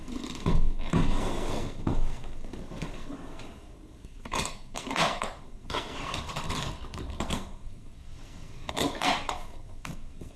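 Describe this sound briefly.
A hard-shell guitar case is set down on a wooden table with thumps and rustling.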